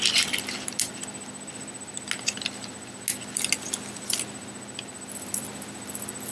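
Small beads on a beaded necklace clicking and jingling against each other as it is lifted, dangled and bunched in the hand, with two sharp clicks about a second and about three seconds in. Tissue paper crinkles briefly at the start.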